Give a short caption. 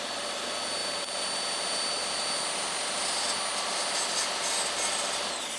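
Dewalt DW7491 table saw's motor switched on.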